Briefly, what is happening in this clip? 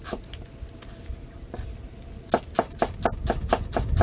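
Cleaver slicing shallots on a wooden chopping board.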